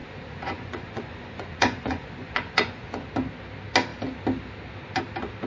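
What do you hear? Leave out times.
A spanner clicking on the nut of a rear stabilizer link as it is tightened, with new rubber bushings being fitted.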